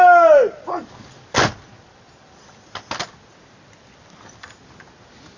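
A drill commander's long drawn-out word of command, held on one pitch, trails off with a falling pitch. A short syllable follows. About one and a half seconds in, one sharp crash comes as the guard carries out the drill movement together, followed by two lighter knocks around three seconds in.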